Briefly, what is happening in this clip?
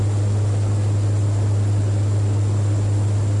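Turboprop engines of a KC-130J Hercules tanker heard from inside its cabin in cruise flight: a steady, loud drone dominated by a deep propeller hum with an even hiss over it.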